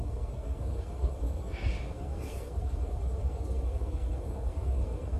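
Car engine running steadily, heard as a low rumble inside the cabin. Two brief soft noises come about one and a half and two and a half seconds in.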